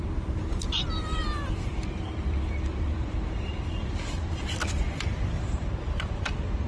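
A cat meows once, about a second in: a short call that falls in pitch. A few sharp ticks follow later, over a steady low rumble.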